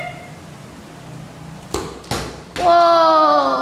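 A football kicked on a tiled floor: two sharp knocks about two seconds in, a third of a second apart. Then a child's long yell, slowly falling in pitch, the loudest sound.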